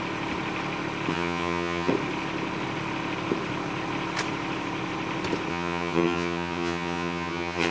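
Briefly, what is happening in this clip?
Bobcat 418 mini excavator's diesel engine idling steadily, with scattered sharp knocks of a steel digging bar being driven into dirt and stones by hand.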